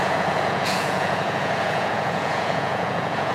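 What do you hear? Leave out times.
Scania V8 truck engine of 450 hp in a Steiger Cougar tractor running steadily as it pulls a nine-furrow reversible plough.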